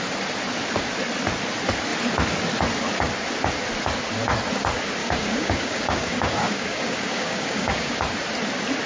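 A run of sharp knocks, about two a second, stopping about six seconds in, then two more near the end, over a steady background hiss.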